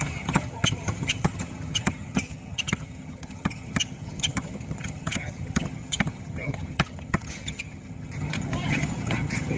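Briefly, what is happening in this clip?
A basketball bouncing again and again on an outdoor asphalt court as a player dribbles, with people's voices in the background.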